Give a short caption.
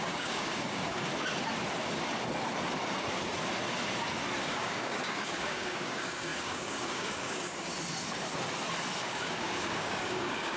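Container wagons of a Freightliner intermodal freight train, hauled by a Class 66, passing at speed.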